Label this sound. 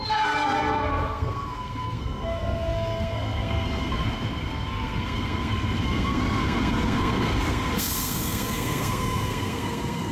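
train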